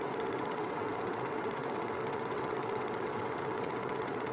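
Home-movie film projector running: a steady, fast, even clatter from the film mechanism over a constant hum.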